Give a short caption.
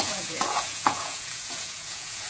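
Onion and squid masala sizzling in a non-stick frying pan, just wetted with a little water.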